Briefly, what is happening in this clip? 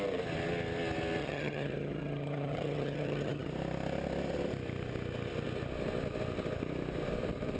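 Off-road vehicle engine revving hard and easing off over and over as it accelerates and slows around a dirt motocross track, with wind rushing on the microphone.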